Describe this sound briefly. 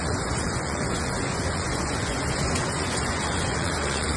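Steady rushing noise of wind and rain in a hailstorm, with a deep rumble.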